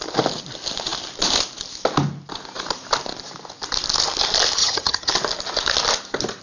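Plastic shrink-wrap crinkling and tearing as a Panini Recon hobby box of trading cards is unwrapped and its cardboard box pushed open. The crackling comes in uneven bursts, busiest in the second half.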